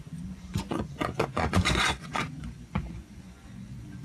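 Quick run of sharp plastic clicks and knocks as 3D-printed PLA robot parts are handled and fitted back together. Most of the clicks fall in the first half, with a faint steady low hum underneath.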